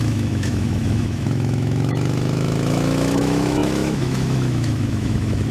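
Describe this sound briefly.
Harley-Davidson Sportster 72's 1200 cc V-twin engine running as the motorcycle is ridden, heard from the rider's position.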